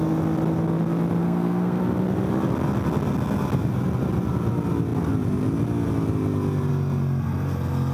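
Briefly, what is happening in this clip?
Motorcycle engine under hard riding, its revs climbing and dropping several times as the bike accelerates out of corners and slows into them, heard from the rider's helmet with steady wind rush.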